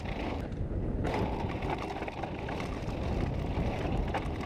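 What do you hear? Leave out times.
Downhill mountain bike descending a loose dirt and gravel trail: continuous tyre rumble over stones and ruts with frequent knocks and rattles from the bike.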